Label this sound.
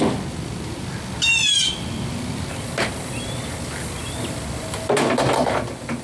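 canoe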